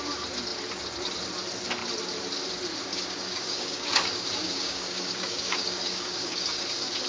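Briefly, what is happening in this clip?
A steady hiss with a low hum under it throughout, and a few sharp plastic clicks and knocks from a toy vehicle being handled on a tile floor.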